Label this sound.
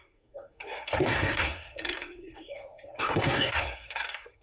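motorcycle engine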